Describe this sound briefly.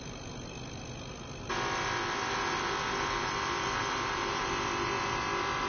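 Portable ultrasonic cleaner running with stainless steel containers standing in its water bath.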